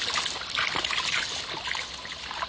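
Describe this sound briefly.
A small forest stream trickling over stones.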